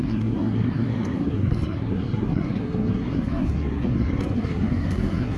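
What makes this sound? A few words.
vehicle engine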